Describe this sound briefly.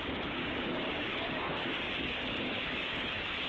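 Loud, steady rushing and hissing inside a steam locomotive's cab, from the locomotive's steam and fire, with no beat or pause.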